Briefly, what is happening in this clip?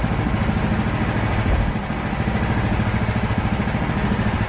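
Sawmill's gas engine idling steadily, with a couple of sharp wooden knocks as boards and a log are handled on the mill bed.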